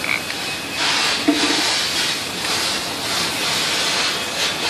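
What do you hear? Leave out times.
Handling noises from work at the timing-belt pulleys of an Isuzu 4JG2 engine: irregular rubbing and scraping of hands and parts over a steady hiss.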